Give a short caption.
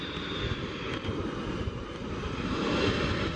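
Boeing 747-400's four jet engines running loud on the landing roll just after touchdown.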